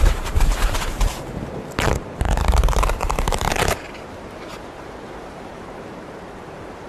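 Paper towel being unrolled from its roll with crinkling and rustling, then a sheet torn off, a louder crackling tear lasting a second and a half about two seconds in. After that only a faint steady hiss remains.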